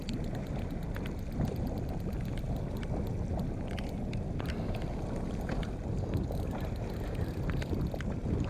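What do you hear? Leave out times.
Wind buffeting the microphone and water sounds, a steady low rumble with scattered small clicks, while a hooked carp is being played.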